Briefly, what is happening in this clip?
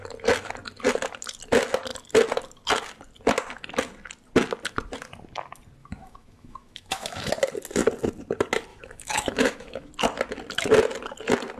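Close-miked crunching and chewing of apricot tanghulu: the hard sugar-candy shell cracks and shatters between the teeth. It comes in three long spells of dense crunching, with short quieter lulls between them.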